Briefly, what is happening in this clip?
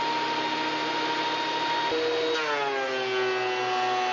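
Benchtop thickness planer running loud and steady.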